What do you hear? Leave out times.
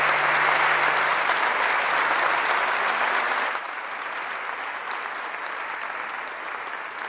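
Large audience applauding steadily.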